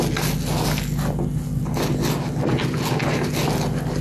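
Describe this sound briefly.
A foam-soaked kitchen sponge squeezed and rubbed by hand in a basin of soapy water: a dense, fine crackle and squelch of lather. There are a few sharper squelches.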